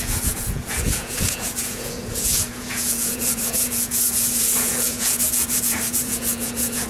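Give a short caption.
Terry towel rubbing and scrubbing over freshly grouted glass mosaic tiles, quick rough strokes wiping off the excess grout. A few dull thumps from the piece being handled, over a low steady hum.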